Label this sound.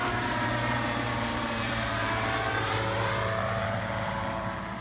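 gyroplane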